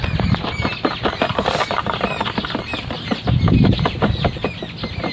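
Birds chirping again and again, over a dense run of short clicks and rustles, with a low thump about three and a half seconds in.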